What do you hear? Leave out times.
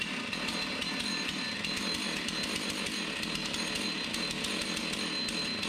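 Husqvarna two-stroke gas chainsaw being started.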